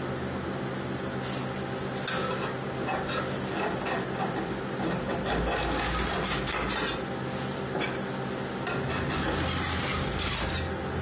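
Metal scraper scraping and rasping across a frozen steel ice-pan, pushing strips of frozen ice cream base up into rolls, in irregular strokes with sharp clicks starting about two seconds in, over a steady low hum.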